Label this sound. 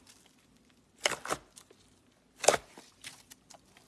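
slime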